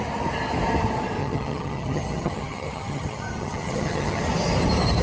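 New Jersey Transit double-deck commuter coaches rolling past at close range as the train arrives: a steady wheel-and-rail rumble with a few sharp clicks, growing louder and deeper near the end.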